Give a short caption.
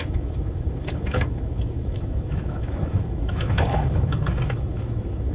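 A few sharp metallic clicks and clacks from a pressed-steel toy dump truck being handled.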